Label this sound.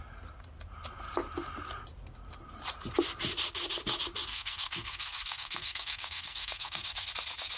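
sandpaper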